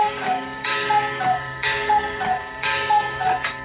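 The cuckoo of an R.Rogers Romance Black Forest cuckoo clock with a Swiss movement calling the hour: a two-note cuckoo, higher then lower, repeated about once a second, four times. Each call starts with a sharp click over lingering ringing tones, and a louder click comes near the end.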